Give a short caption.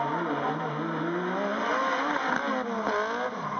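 A Chevrolet Corsa and a Fiat 147 revving at the drag-race start line.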